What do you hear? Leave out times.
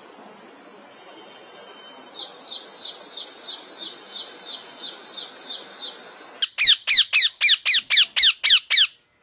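Ashy prinia singing.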